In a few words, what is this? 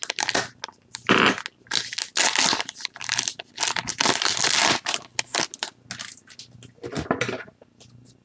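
card pack wrapper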